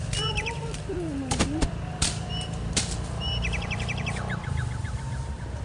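Bush ambience: a bird repeats a short high chirp and rapid ticking trills over a steady low rumble. A few sharp snaps or clicks come at about one and a half to three seconds.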